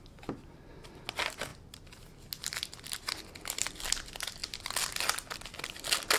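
Plastic wrapper of a baseball card pack being crinkled and torn open by hand: a run of irregular crackles, busiest in the second half.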